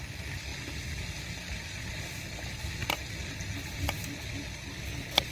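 Steady low rumble of outdoor background noise, with three light clicks or knocks about a second apart in the second half, the last the sharpest.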